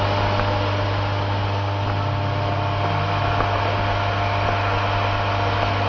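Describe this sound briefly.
Vibratory bowl feeder running: a steady low electromagnetic hum from its vibrating drive, under a continuous fine rattle and clicking of small plastic medical-device parts shuffling along the spiral track.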